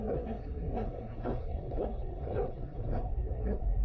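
Steady low rumble of a cruise ship underway, with soft knocks about twice a second in a walking rhythm, like footsteps.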